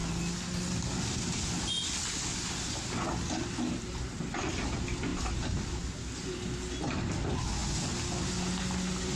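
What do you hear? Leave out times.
Tracked excavator's diesel engine running steadily while brick and concrete rubble crashes and clatters down as a building is demolished.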